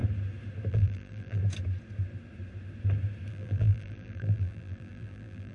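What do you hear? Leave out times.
Low rumble inside a car's cabin in a snowstorm: the car's running engine and wind buffeting the car in irregular gusts.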